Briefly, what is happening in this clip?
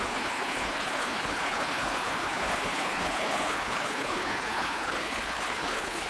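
Waterfall water rushing and splashing over rocks, a loud, steady rush that holds the same level throughout.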